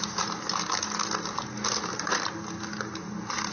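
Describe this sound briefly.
Plastic parts bag crinkling and rustling as it is slit open with a hobby knife and red plastic rocket parts are taken out, with scattered light clicks and taps. A faint steady hum runs underneath.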